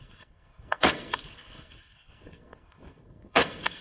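Two shots from a custom AR-15 carbine firing .223 through a Surefire muzzle brake, about two and a half seconds apart, each with a short tail.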